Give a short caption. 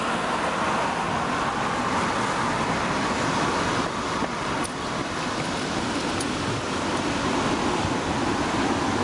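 Road traffic passing steadily, a continuous hiss that swells and fades.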